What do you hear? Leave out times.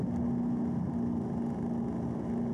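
Chevrolet Camaro engine running steadily at about 3,500 rpm in third gear at track speed, heard from inside the cabin with road noise.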